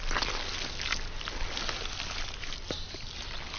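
Bare hands digging and pulling through thick wet mud, with scattered short squelches and slaps.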